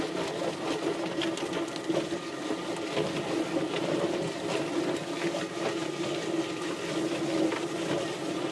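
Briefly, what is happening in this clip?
Drum-style chicken plucker running with a scalded bird tumbling inside while water is hosed into the drum: a steady motor hum under a rushing wash of water and rapid knocking.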